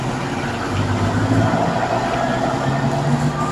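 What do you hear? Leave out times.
Road traffic passing close by: vehicles driving past.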